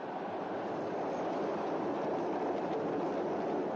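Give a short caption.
Chariot-race rumble of galloping horse teams and rolling chariot wheels.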